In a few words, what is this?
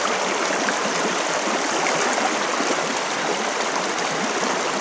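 stream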